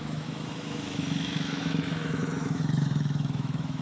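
A coach bus's diesel engine idling steadily, with passing road traffic on top: a motorcycle comes by close, loudest about three seconds in.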